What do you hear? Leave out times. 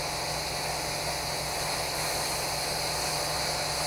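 Handheld plasma cutter hissing as it cuts the nuts off the bolts of a skid steer bucket's cutting edge, over a steady low hum.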